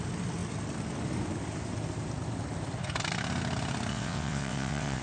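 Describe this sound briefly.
Several motorcycle engines idling and running together, a steady low rumble that holds throughout; tagged as Harley-Davidsons, likely big V-twins.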